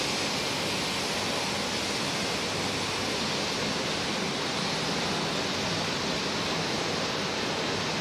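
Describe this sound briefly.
A coupled 400 series and 200 series Shinkansen train, 17 cars long, running past at close range: a steady loud rumble and rush of wheels on rail.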